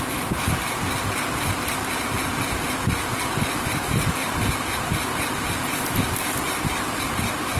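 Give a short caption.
Soft handling noise from hand-sewing fabric with a needle and thread: light rustles and small knocks, over a steady faint hum.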